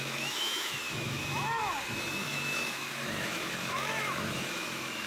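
Electric hand mixer running with its beaters in a bowl of cream cheese, butter and powdered sugar filling: a steady high motor whine that shifts slightly in pitch as the load changes.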